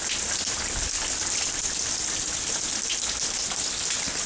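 Steady rain falling, an even hiss with many separate drop hits ticking through it.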